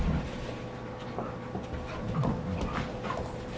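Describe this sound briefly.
Two dogs play-fighting: short, irregular growls, huffs and yips with soft bumps of bodies on carpet.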